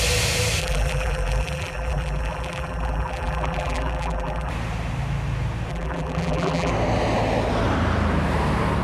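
Road traffic: a steady wash of passing cars, swelling near the end as a small shuttle bus drives close by.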